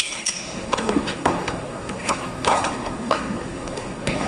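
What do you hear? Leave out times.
Small plastic model railway containers clicking and clattering as they are handled, taken from their packaging and set down on a wooden table, mixed with the handling of their cardboard boxes.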